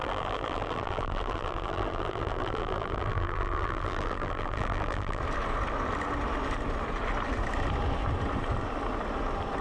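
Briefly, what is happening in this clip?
Electric scooter being ridden: steady wind rush over the microphone, with road and tyre noise.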